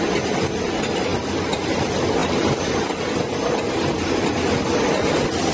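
Automatic pocket spring machine running, feeding out a continuous strip of fabric-pocketed mattress springs: a steady, dense mechanical clatter with faint ticks.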